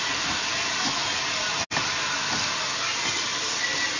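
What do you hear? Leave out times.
Steady hiss of vegetables sautéing in olive oil in a pot.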